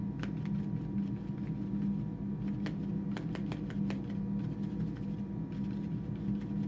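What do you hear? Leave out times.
Light, irregular taps of a paintbrush dabbing watercolour onto paper, some coming in quick little clusters, over a steady low room hum.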